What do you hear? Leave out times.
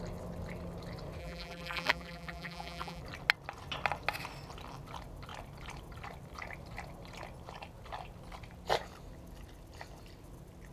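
Shiba Inu lapping water from a stainless steel bowl: a quick, continuous run of wet laps over a steady low hum.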